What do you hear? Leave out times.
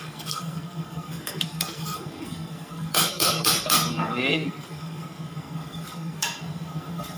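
Metal ladle stirring a large stainless steel stockpot of boiling sauce.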